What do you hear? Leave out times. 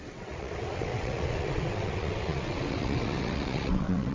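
Sea surf breaking and washing onto a pebble beach, mixed with wind buffeting the microphone.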